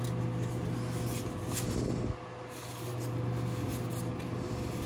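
Baseball trading cards handled and shuffled through in the hands: faint rustling with a few light clicks of card against card, over a steady low hum.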